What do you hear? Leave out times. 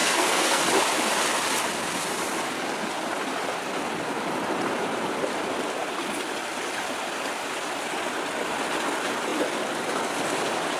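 Steady rush of small harbour waves washing against the shore, swelling a little now and then.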